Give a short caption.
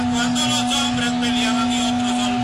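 A man's voice holding one long, steady sung note into a close microphone, over background chatter.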